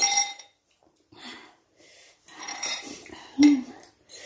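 Cutlery clinking and scraping against a dish while noodles are eaten, in several short bursts, with a bright ringing clink right at the start.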